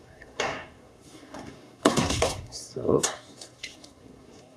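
Stainless steel bowls handled on a stone countertop: a few short metallic knocks and clinks, the loudest cluster about two seconds in.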